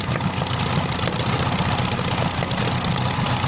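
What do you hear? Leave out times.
Napier Lion 12-cylinder broad-arrow (W12) aero engine running steadily on a ground-run stand, driving its propeller. It makes a steady low drone with frequent irregular sharp pops.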